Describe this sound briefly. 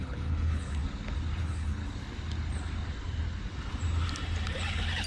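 Spinning reel cranked on a retrieve, over a steady low rumble.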